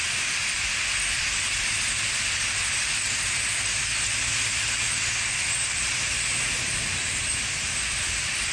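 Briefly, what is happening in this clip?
A large roost of common starlings chattering together in the trees: thousands of birds merging into one dense, steady hiss-like din.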